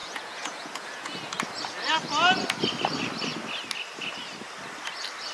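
Outdoor ambience of birds chirping and calling throughout, with faint distant voices or calls about halfway through.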